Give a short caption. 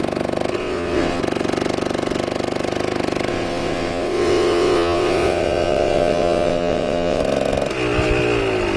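Yamaha DT125's two-stroke single-cylinder engine being ridden. It revs up and drops back in pitch several times as the throttle is opened and closed.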